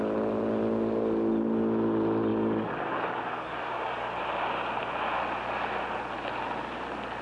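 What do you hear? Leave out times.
Aston Martin DB2/4 convertible engine pulling away.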